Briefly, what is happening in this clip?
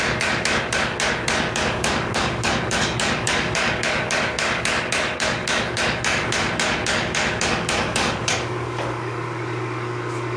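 Power hammer pounding a glowing Damascus steel billet with a rapid, even run of blows.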